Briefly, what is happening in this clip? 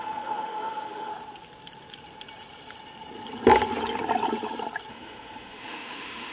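Underwater ambience of a scuba dive, heard through a camera housing.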